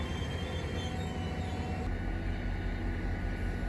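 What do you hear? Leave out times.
Diesel locomotive running close by behind a passenger train.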